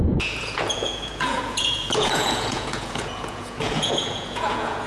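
A real tennis rally: a string of sharp knocks as the solid ball is struck and rebounds off the walls and floor, with short high squeaks of shoes on the court floor between shots.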